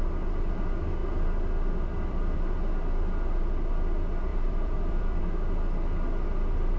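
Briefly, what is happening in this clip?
Steady drone and low rumble of a London double-decker bus on the move, heard from inside the upper deck, with a few faint clicks and rattles.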